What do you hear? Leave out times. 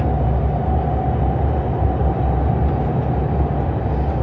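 KTX high-speed train running at speed, heard inside a passenger car.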